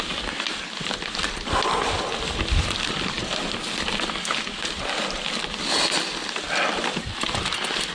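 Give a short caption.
Mountain bike riding a dry dirt forest singletrack: tyres crunching over dirt, leaves and twigs, with frequent sharp clicks and rattles from the bike jolting over roots and bumps.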